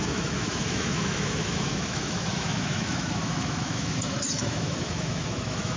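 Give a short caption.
Steady outdoor background noise.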